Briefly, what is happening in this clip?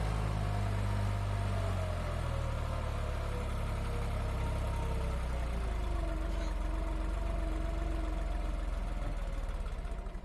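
New Holland 3600-2 tractor's diesel engine working hard under load as it drags a loaded soil trolley up a steep bank, its revs rising and falling.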